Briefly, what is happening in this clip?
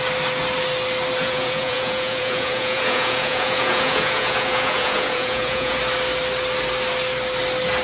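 Forced-air pet dryer at a dog-wash tub running steadily, a whooshing rush of air with a constant whine from its blower motor as it dries a wet dog. A few light knocks sound over it.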